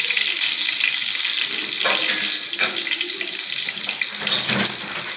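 Sliced onion and curry leaves sizzling in hot oil in a frying pan: a steady hiss.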